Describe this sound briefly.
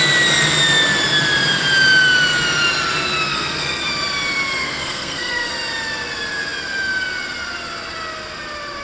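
HH-65 Dolphin helicopter's twin turboshaft engines heard from the rear, starting up with a rising whine. They run steadily.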